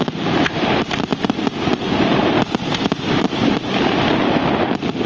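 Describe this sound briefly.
Ground-level firework battery in the Italian 'batteria alla bolognese' style.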